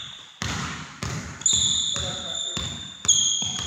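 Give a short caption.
Basketball dribbled on a hardwood gym floor.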